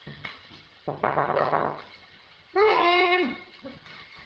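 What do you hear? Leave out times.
Small Chihuahua-type dog growling.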